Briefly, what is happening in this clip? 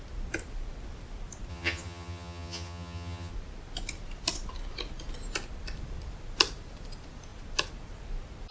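Computer keyboard keys clicking faintly in irregular single keystrokes as code is typed.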